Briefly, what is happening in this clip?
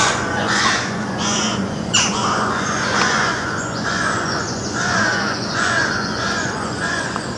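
Rooks cawing again and again, over a steady background of smaller woodland birds chirping and singing.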